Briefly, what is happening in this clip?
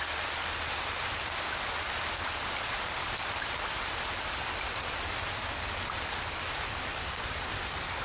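Steady rain falling.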